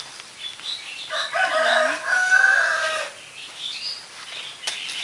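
A rooster crowing once in the background: one long call starting about a second in and lasting about two seconds.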